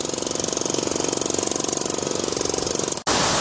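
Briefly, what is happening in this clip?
Water gushing from a sheared-off fire hydrant: a dense, steady rush of high-pressure spray and falling water.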